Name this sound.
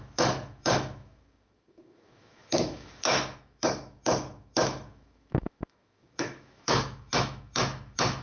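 metal tapping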